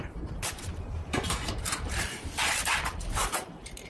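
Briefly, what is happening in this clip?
Sharp clicks and knocks of a drilled steel angle being handled and set down on a concrete floor.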